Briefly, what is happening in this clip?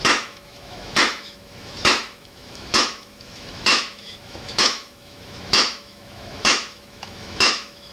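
Hand hammer forging a red-hot bearing-steel parang blade on a round steel anvil block.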